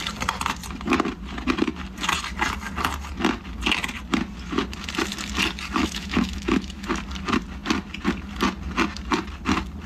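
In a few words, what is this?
ice chewing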